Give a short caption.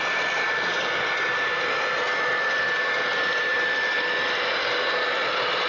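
MTH ES44AC model locomotive running steadily along the track, heard from on board the train: a constant whine with two held tones over an even rushing noise.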